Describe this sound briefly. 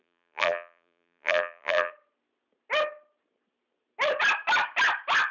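Two huskies barking.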